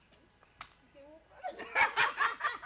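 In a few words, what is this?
voices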